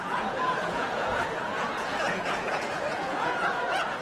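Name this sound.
audience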